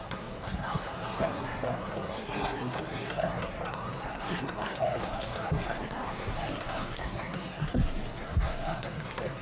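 Distant, indistinct shouts and calls of players and spectators across an outdoor soccer field. Two dull thumps come near the end, about half a second apart.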